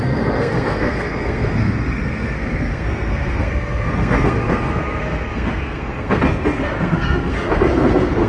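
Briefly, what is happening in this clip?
Tokyu 2020 series train's Mitsubishi full-SiC MOSFET VVVF inverter and traction motors, a loud motor whine rising in pitch as the train accelerates away from the station.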